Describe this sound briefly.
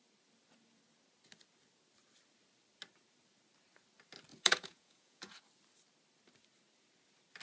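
Scattered light clicks and taps of a pen knocked about on a wooden desk and notebook by a playing kitten and a person's hand.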